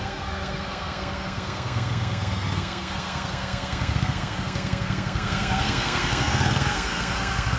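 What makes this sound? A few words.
engine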